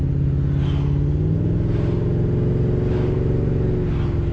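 Engine of a freshly cammed Holden VX Commodore heard from inside the cabin, pulling under acceleration from a rolling start. The revs step up about one and a half seconds in and then hold.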